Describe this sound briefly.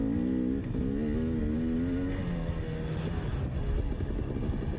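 KTM 300 XC's two-stroke single-cylinder engine being ridden on a trail, its revs rising and falling constantly with the throttle.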